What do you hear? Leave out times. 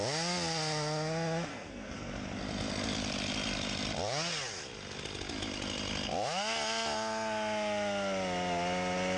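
Power saw at tree-cutting work, a motor running hard with a steady pitched drone.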